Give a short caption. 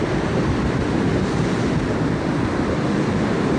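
Sea surf breaking and washing over a rocky shore: a steady, continuous rush of waves.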